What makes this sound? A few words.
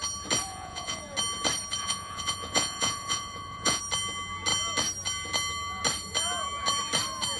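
bell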